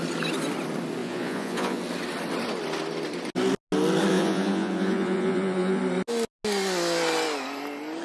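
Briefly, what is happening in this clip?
Heavy diesel engines of a JCB 3DX backhoe loader and a Sonalika tractor running under load.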